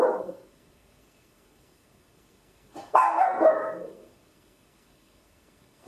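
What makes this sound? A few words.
dog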